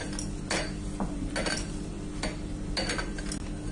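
A hand mixing dry gram flour, spices and oil in a glass bowl, with a handful of faint, irregular clicks against the glass over a low steady hum.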